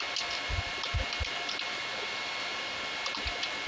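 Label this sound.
computer keyboard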